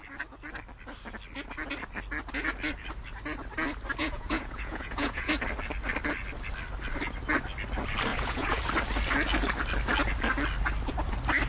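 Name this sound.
duck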